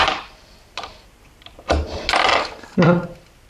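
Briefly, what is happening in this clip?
Small plastic Kinder Surprise toy parts being handled, clicked together and knocked on a wooden tabletop. Light clicks and knocks are broken by a few louder, longer handling noises.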